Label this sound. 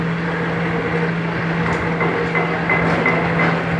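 milling machine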